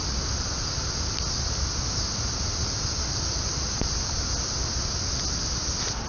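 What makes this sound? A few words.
insect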